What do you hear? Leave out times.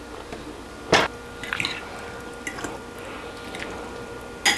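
Metal spoon and fork tossing a dressed corn and chickpea salad in a bowl: soft wet squelching broken by a few sharp clinks of metal on the bowl.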